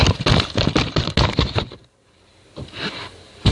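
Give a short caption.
Rustling and scraping of a drawstring bag against the phone microphone inside it, as the bag is handled and carried.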